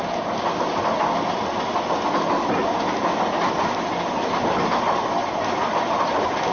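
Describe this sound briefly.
Narrow-gauge steam locomotive and train running along the line: a steady rumble with wheel clatter over the rail joints.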